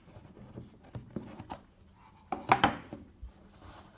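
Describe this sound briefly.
A cardboard watch box being opened by gloved hands: light taps and scrapes of the lid and inner box.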